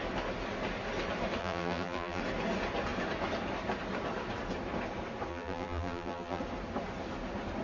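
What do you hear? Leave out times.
Steady running noise of the Durango and Silverton's narrow-gauge passenger cars heard from on board: wheels clattering over the rail joints and the cars rattling as the train rolls along.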